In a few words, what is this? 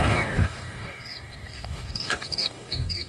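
bird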